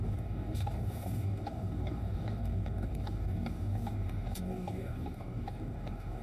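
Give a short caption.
Road noise inside a moving car's cabin: a steady low rumble of engine and tyres, with a few light clicks.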